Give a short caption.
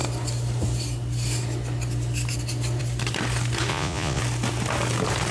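Blocks of reformed gym chalk crushed and crumbled by hand in loose chalk powder: irregular sharp crunches and cracks with dry, powdery crumbling between them, over a steady low hum.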